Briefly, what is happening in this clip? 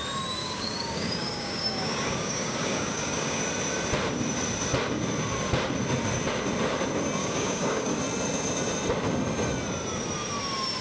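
Jet turbine engine of the Flash Fire jet truck running.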